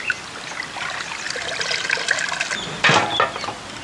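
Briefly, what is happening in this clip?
Water sloshing and splashing in a metal pot as raw chicken pieces are washed by hand and lifted out dripping, in several bursts.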